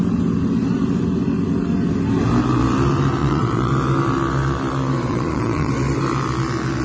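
A pack of small off-road race buggies' engines revving at the start line, then accelerating away together about two and a half seconds in, their engine notes rising and then slowly fading as the buggies pull away.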